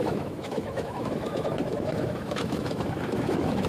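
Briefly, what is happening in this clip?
Domestic pigeons cooing over and over in low, warbling coos.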